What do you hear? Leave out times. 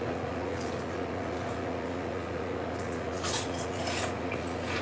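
A steady low hum.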